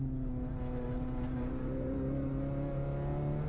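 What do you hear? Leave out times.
Rally car engine heard from inside the cockpit on a gravel stage, pulling hard, its revs dropping and climbing again several times, over a steady rush of tyre and gravel noise.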